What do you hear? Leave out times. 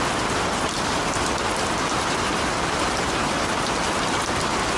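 Steady rain, an even hiss sprinkled with many small ticks of drops. It serves as the masking sound layer of a subliminal affirmation track.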